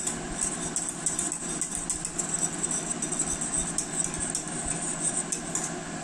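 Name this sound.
whisk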